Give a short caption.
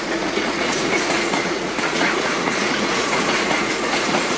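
A freight train of container wagons hauled by a Class 90 electric locomotive passing, its wheels going clickety-clack over the rail joints.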